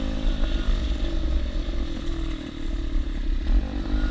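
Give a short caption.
ATV engine under way on a dirt trail, revving up and down repeatedly as the throttle is worked, its pitch climbing and dropping several times. A heavy low rumble of wind on the microphone runs under it.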